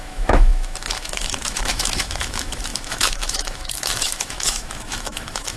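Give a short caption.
Silver foil wrapper of a 2022 Topps Tier One trading-card pack crinkling and tearing as it is opened by hand, with irregular crackles throughout.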